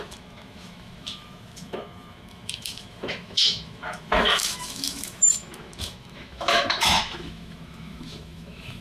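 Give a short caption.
Irregular short rustles and sharp clicks of hands and bodies moving against a paper-covered chiropractic table during back palpation.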